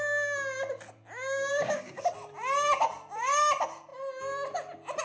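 Baby crying hard in a string of loud wails, each rising in pitch and then breaking off, about five in all: the infant is upset by the dog close to her face.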